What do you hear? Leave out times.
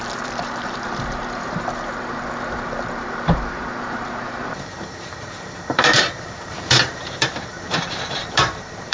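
Pot of seaweed soup boiling on the stove, a steady bubbling noise with a few scattered light clicks and taps from the utensils.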